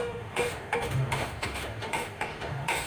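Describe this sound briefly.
A steel spoon stirring soaked sago pearls and water in a steel pot, scraping and clinking irregularly against the pot.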